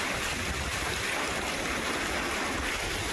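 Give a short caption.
Rushing whitewater of a river rapid: a steady wash of water noise.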